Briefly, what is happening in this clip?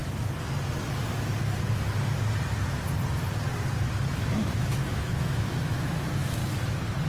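Steady rumble of road traffic, with a few faint clicks and knocks now and then.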